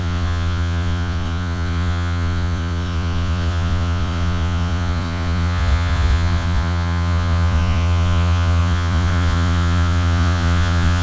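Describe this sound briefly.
Fiat 70-66 tractor's four-cylinder diesel engine running steadily under load while pulling a plough.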